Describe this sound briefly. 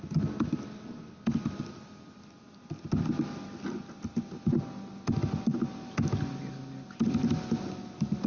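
Computer keyboard being typed on: quick runs of keystroke clicks in irregular bursts with short pauses between them.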